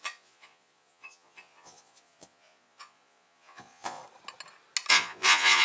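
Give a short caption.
Metal spoon clinking against a glass jug as it stirs Himalayan salt chunks into water to dissolve them.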